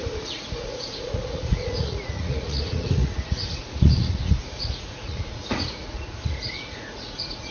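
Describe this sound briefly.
Garden ambience: small birds chirping and singing in short, repeated phrases throughout.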